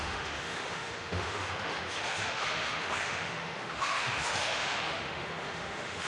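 Ice hockey play on an indoor rink: a steady rushing hiss of skates carving and scraping the ice over a low steady hum, with sharper swells about one and three and a half seconds in.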